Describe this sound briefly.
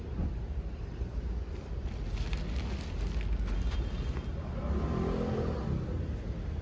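Steady low rumble of road traffic.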